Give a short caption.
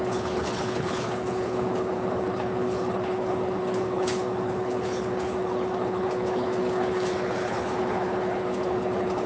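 Cabin noise of a city bus cruising on an expressway: a steady mix of engine and road noise with a constant hum tone running underneath. A few short clicks or rattles stand out here and there.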